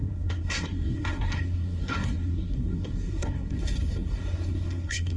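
Scattered clinks and knocks of a steel log-turning hook working against a log as it is rolled on a sawmill bed, the loudest a knock about one and a half seconds in, over a steady low rumble.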